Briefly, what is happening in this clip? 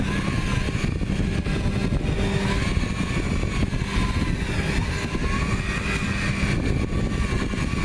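Electric rotary buffer running with a pad and cutting compound against a sailboat's fiberglass hull, compounding oxidized gelcoat: a steady motor hum with a whine that wavers up and down in pitch.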